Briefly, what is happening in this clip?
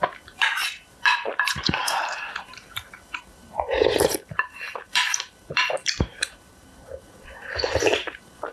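Eating sounds of spicy noodle soup with rice: irregular slurps, chewing and mouth clicks in short bursts.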